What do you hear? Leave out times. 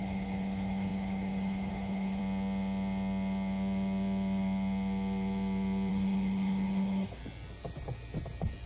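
CNC P6 rotary tattoo pen motor running at a steady pitch, a smooth hum-like buzz with the stroke set to 3.8 mm.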